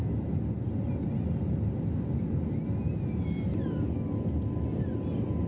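Steady cabin noise of a jet airliner in flight: a constant, even low rumble of engines and airflow heard from a window seat.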